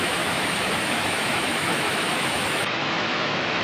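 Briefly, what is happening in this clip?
Small waterfall cascading over rocks, a continuous even rush of falling and splashing water.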